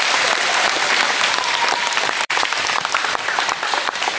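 Audience applauding, many hands clapping steadily, with a momentary dropout about halfway through.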